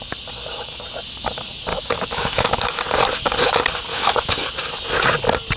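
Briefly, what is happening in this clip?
Handling noise on an SJ5000-clone action camera: irregular clicks, knocks and scraping as fingers and skin rub against its case close to the microphone, over a steady high hiss.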